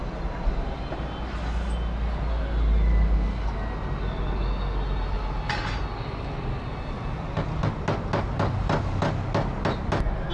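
About ten quick, sharp hammer taps on a shop work table, roughly four a second, starting about seven and a half seconds in, over a steady low rumble of traffic.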